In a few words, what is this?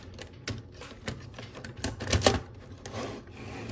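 Lego pieces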